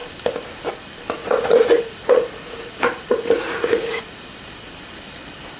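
A kitchen spatula knocking and scraping against a mixing container, about a dozen sharp taps in quick, uneven succession. The taps stop about four seconds in.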